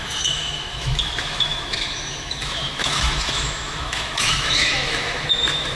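Badminton rally in a large hall: sharp cracks of rackets hitting the shuttlecock about once a second, with short high squeaks of court shoes on the floor.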